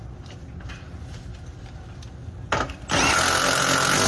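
Milwaukee FUEL cordless power tool tightening the lower rear shock bolt. It gives a short blip, then runs loud and steady from about three seconds in.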